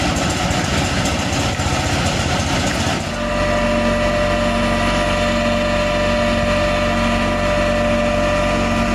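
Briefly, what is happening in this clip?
Fire service aerial platform truck's engine running steadily at idle.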